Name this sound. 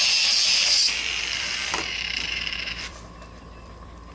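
angle grinder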